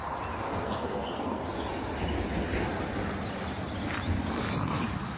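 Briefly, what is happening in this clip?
Outdoor ambience: a steady low rushing noise with a few faint bird chirps.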